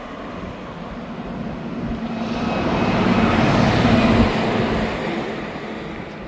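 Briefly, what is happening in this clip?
Outdoor traffic noise in a vehicle yard.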